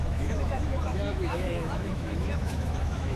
Cl., Medellín, Antioquia, Colombia - Cancha de fútbol Universidad de Medellín
Partido de fútbol (con momento de descanso en medio) en un día soleado, con poco público, sin que estén llenas las gradas.
Sonido tónico: Conversación, gritos, pasos corriendo.
Señal sonora: Pito del árbitro, gritos más duros al haber posibilidad de gol.
Tatiana Flórez Ríos - Tatiana Martínez Ospino - Vanessa Zapata Zapata